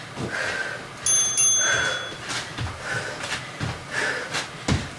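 Heavy rhythmic breathing from a woman exercising, with the low thuds of her feet landing on an exercise mat about once a second as she starts in-and-out squat jumps. A short high beep sounds about one and a half seconds in.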